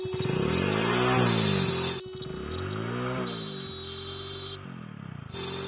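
Motorcycle engine revved twice, its pitch rising and falling each time, while the bike's electric horn sounds a steady tone that cuts out for about a second near the end.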